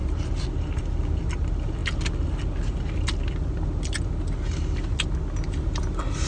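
Chewing and eating sounds, with scattered light clicks and scrapes of a fork picking rice out of a foam takeout container, over a steady low rumble.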